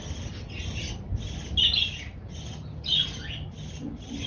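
Indian ringneck parakeets making short, repeated squawks, about three a second, two of them louder about one and a half and three seconds in.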